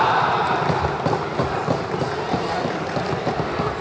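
Audience in a large hall reacting to a joke: a crowd noise of laughter and voices that slowly dies down.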